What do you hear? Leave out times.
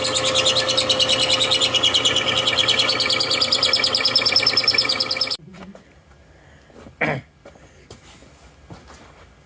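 Milling machine spindle running a countersink cutter into the bolt holes of a welded steel transmission adapter plate: a steady machine hum under a wavering higher cutting whine.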